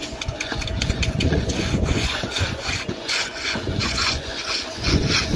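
Steel hand trowel rubbing and scraping over wet concrete in quick repeated strokes, a gritty rasping, over a low rumble and a faint steady hum.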